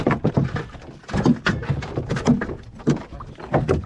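Irregular knocks and slaps of water against the hull of a small outrigger fishing boat rocking at sea, coming in quick uneven clusters.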